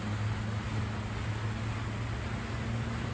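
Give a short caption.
70 hp outboard motor running at full throttle on a pontoon boat, a steady engine drone over the rush of churning wake water and wind.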